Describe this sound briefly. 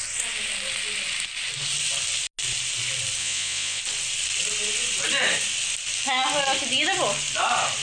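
Sliced onions sizzling in hot oil in a kadai.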